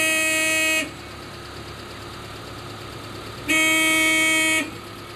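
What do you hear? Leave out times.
A vehicle engine running.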